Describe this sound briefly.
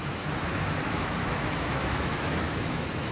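Steady city traffic noise as a Zurich Cobra low-floor tram rolls toward the listener along the street tracks.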